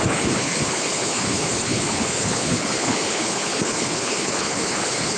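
Heavy downpour: rain pouring with a steady, even hiss.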